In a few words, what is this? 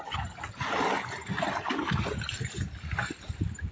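water splashing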